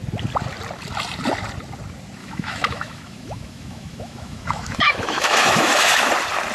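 Shallow muddy paddy water sloshing as people wade through it. About four and a half seconds in there is a short high-pitched cry, then a loud rush of splashing lasting a second or two.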